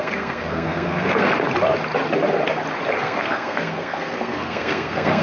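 Sea water sloshing and lapping against rock around a kayak in a narrow sea arch, with the splash of paddle strokes. It grows a little louder near the end.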